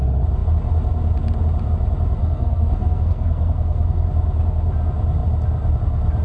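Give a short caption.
A 1964 VW Beetle's air-cooled flat-four engine running warm as the car is driven slowly, heard from inside the cabin as a steady low rumble.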